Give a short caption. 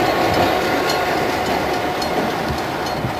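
Iowa Interstate diesel locomotive passing close, its engine running and its wheels clicking over rail joints. The sound fades gradually as it moves away.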